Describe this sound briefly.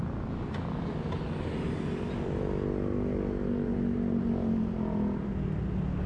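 A Yamaha Grand Filano Hybrid scooter's 125 cc single-cylinder engine pulling out and riding in city traffic, buried in heavy, steady wind and road noise.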